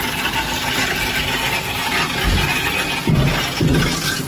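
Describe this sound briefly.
Mains water hissing steadily through the cold inlet valve and copper pipework as the cold side of an unvented hot-water cylinder system fills under mains pressure.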